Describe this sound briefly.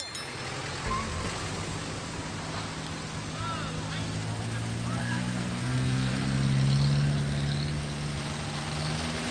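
Cars and motorbikes running slowly past at close range, their engines humming.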